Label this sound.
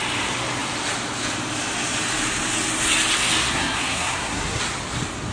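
rain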